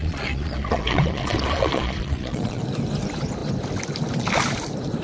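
Low steady wind and water rumble on a fishing boat, with scattered light clicks and a brief hiss about four seconds in.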